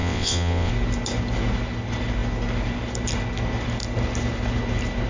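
Light clicks and clinks as salt is shaken from a plastic jar onto a metal spoon over a ceramic bowl, a few sharp ticks scattered through, over a low steady hum.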